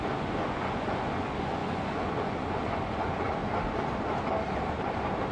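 Stockholm metro (tunnelbana) train running, a steady loud rumble with a few faint clicks in the second half.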